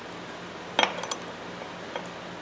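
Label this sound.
pick on metal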